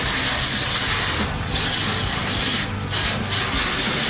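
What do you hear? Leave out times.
Micro RC drift car on a 3D-printed ZRD-1 chassis sliding around a smooth track.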